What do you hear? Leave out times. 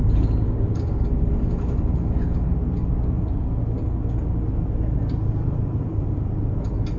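City bus driving, heard from inside near the front: a steady engine and road rumble, with the engine note climbing several times as the bus accelerates, and scattered clicks and rattles from the bus body.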